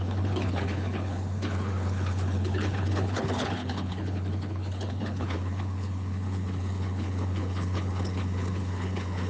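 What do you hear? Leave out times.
John Deere 200LC excavator's diesel engine running steadily close by, with scattered knocks and clanks over it.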